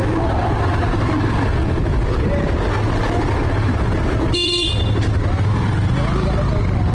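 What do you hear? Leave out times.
A motorcycle riding slowly through town streets: a steady low rumble of engine and wind on the camera's microphone throughout.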